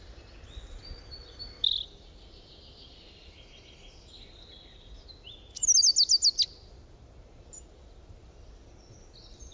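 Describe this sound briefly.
Birds chirping and calling in short high bursts.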